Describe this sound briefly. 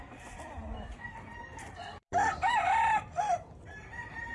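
Several roosters crowing, one call after another and overlapping, with clucking between the crows.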